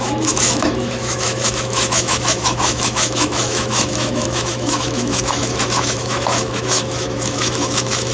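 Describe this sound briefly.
Toothbrush bristles scrubbing quickly back and forth around a plastic light-switch toggle and wall plate, a fast rasping rub, with a few sharp clicks as the brush knocks the switch.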